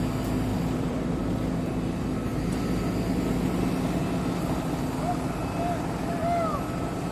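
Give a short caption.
Diesel engine of a Volvo ABG6870 asphalt paver running steadily at a low, even pitch.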